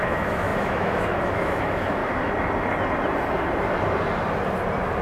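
Steady outdoor harbour background: an even low rumble and hiss with no distinct events, in which the distant ships' engines can't be picked out on their own.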